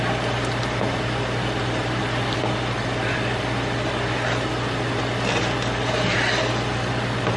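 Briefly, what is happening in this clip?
A steady low mechanical hum from a kitchen appliance motor, with a few light clicks and taps of a silicone spatula against a ceramic bowl as flour is stirred into cookie dough.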